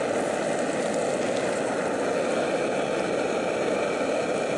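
A Primus camping stove burner running loud and steady under a pan. Its jet has recently been cleared of a soot blockage.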